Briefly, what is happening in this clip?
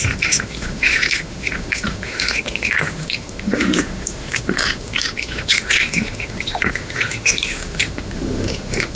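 A cat biting and chewing a biscuit-type pet treat close to the microphone: a dense, irregular run of crisp crunches and mouth clicks.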